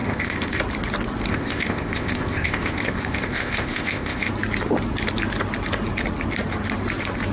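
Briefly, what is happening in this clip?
Small dog lapping a green smoothie from a glass.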